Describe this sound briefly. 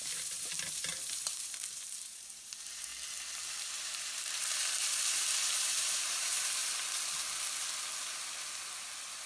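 Garlic and onions sizzling in oil in a wok.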